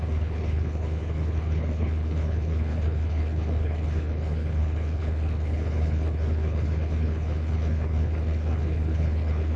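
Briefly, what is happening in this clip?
Lanson 200 mm exhaust fan running steadily with its cover removed: a steady low motor hum with several even tones above it and a hiss of moving air.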